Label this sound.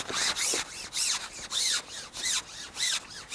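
fishing pole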